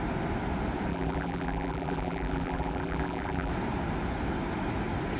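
Steady, unbroken rushing roar of a large waterfall.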